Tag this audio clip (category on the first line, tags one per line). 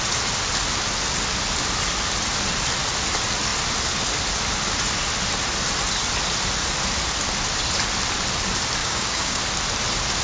Soundscapes > Nature
field-recording
nature
rain
storm
thunder
thunderstorm
weather
wind